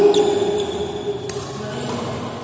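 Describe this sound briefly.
Badminton doubles rally in a large indoor hall: repeated sharp racket strikes on the shuttlecock, mixed with short high squeaks of players' shoes on the court floor.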